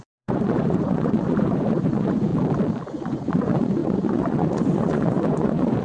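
Loud, rough wind buffeting the microphone. It starts abruptly after a brief dropout near the start and dips briefly about halfway through.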